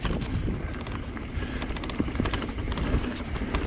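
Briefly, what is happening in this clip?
Mountain bike ridden along a rough, rooty forest trail: a continuous tyre and ground rumble with many quick rattles and knocks from the bike over the bumps.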